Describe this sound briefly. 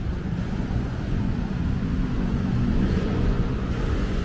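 Busy city street traffic: a steady rumble of passing vehicles.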